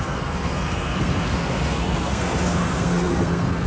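Steady highway traffic noise from cars, buses and trucks going by, with a low engine drone underneath.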